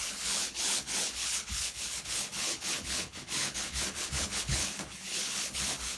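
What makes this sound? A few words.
drywall sander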